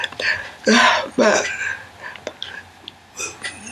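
A woman's voice, soft and halting: two short voiced utterances in the first second and a half, then breathy, whispered sounds and a few small clicks.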